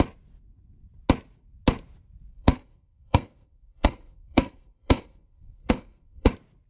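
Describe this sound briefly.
A carbine firing rapidly.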